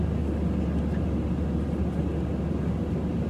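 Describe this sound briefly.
Steady low roar of an airliner in flight, heard from inside the passenger cabin: engine and airflow noise, even and unchanging throughout.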